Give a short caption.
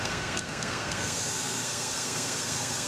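CNC machine tools cutting aluminum mold parts, a steady machining noise with a strong hiss of coolant spray.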